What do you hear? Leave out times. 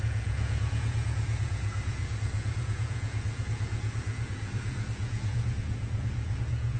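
GM Performance crate 350 small-block V8, a carbureted engine, idling steadily just after firing up.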